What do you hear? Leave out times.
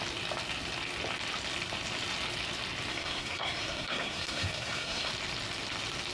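Trout fillet frying in a cast iron skillet: a steady sizzle.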